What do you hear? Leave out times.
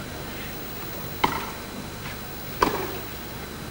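Tennis rally.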